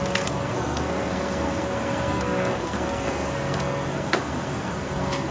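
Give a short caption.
Steady room hum, like ventilation running in a hall.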